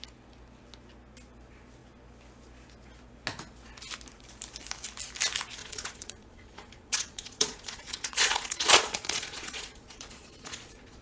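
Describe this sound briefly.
Foil trading-card pack being torn open.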